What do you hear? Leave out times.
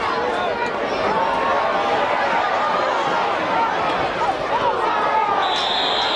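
Football crowd in the stands yelling and cheering during a play, many voices at once.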